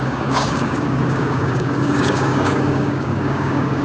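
Road traffic noise with a steady engine hum.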